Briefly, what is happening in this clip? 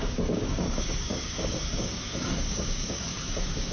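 Texas State Railroad No. 30 steam locomotive working slowly under load.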